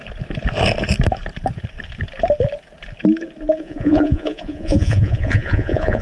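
A scuba diver breathing through a regulator, heard underwater: exhaled bubbles gurgling and rumbling, with scattered clicks and knocks and a brief hum about halfway through.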